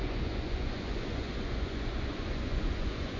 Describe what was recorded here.
On the coast, Sound of the waves